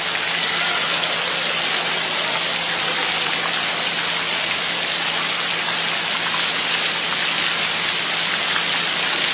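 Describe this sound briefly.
Hushed swimming-pool hall ambience: a steady hiss with a faint low hum underneath.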